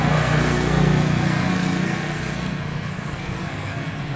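A motor vehicle's engine running, a steady low hum that grows louder about half a second in and then eases off.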